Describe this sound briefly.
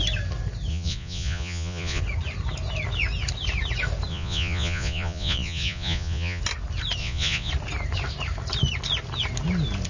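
Chickens calling.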